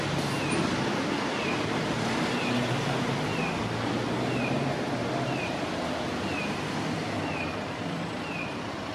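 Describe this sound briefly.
Kyosan type-21 acoustic pedestrian signal speaker playing its imitation-bird 'piyo-piyo' walk tone.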